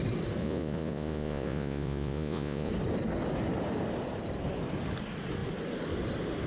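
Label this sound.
wind and surf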